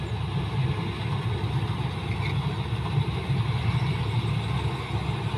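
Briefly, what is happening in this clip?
New Holland 1545 combine harvester running steadily while harvesting rice: a low, even diesel engine note under the noise of its cutting and threshing machinery.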